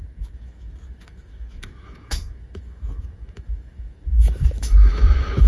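Hard plastic card-slab pieces and a plastic card sleeve being handled: faint scattered light clicks, then louder rustling and bumps of plastic about four seconds in.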